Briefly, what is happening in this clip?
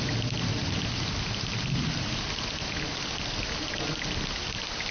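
Thunder rumbling over steady rain.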